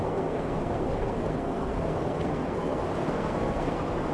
Trail, BC, Canada - Columbia River across from the Teck smelter
18 March 2014